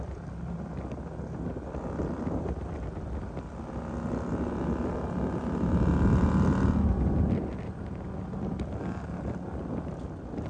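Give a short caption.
Harley-Davidson Road King's V-twin engine running under way, with road and wind noise.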